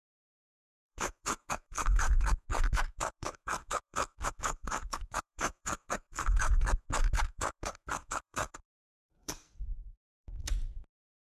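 Needle pricking and tapping at a sheet of hard, brittle dalgona sugar candy on a wooden table: a fast, irregular run of sharp clicks and small knocks, several a second, which breaks off and is followed by three separate clicks near the end.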